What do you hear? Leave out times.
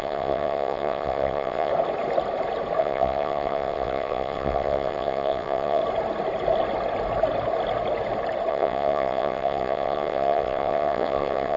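Steady, muffled rushing of a clear river side channel's current, heard from a camera submerged in the stream.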